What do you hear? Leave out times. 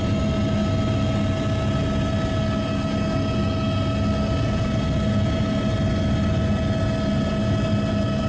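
Steady in-flight aircraft noise: a constant engine drone with several unchanging high whining tones over it.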